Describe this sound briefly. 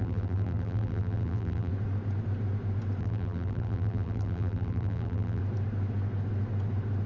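Washing machine running, heard from a camera inside the drum: a steady deep hum with a few faint ticks.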